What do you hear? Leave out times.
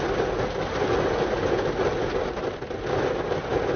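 Steady rush of heavy rain and wind in a severe thunderstorm, heard from inside a car.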